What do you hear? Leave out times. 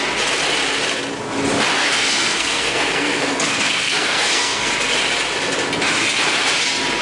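Multihead combination weigher running with ravioli: a steady rush of pasta pieces sliding over the vibrating stainless pans and tumbling through the weigh buckets, over a steady machine hum.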